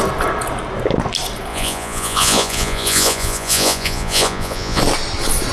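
Close-up eating sounds: biting and chewing a glazed, sesame-crusted pastry, with a run of sharp crunches and sticky crackles.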